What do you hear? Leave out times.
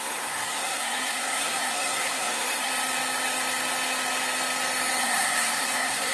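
Handheld craft heat tool blowing hot air steadily with a constant whine, drying wet aqua pigment on watercolour paper.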